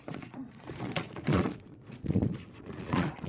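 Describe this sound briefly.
Irregular crinkling and rustling of packaging being handled.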